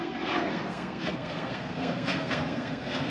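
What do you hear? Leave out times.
Jet engines of a Boeing 737 airliner at take-off thrust as it climbs out overhead.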